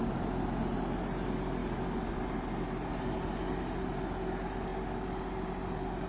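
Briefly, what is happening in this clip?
John Deere 5075E tractor's 2900 cc common-rail diesel engine running steadily under load, driving a rotary tiller through the PTO to chop banana stalks.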